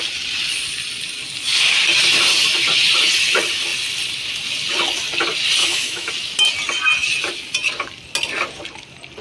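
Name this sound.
stirring pan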